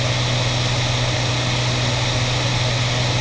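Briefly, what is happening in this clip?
Beriev Be-103 twin piston-engine amphibian in cruise: a steady, unchanging low drone of engines and propellers, with a rush of airflow over the microphone.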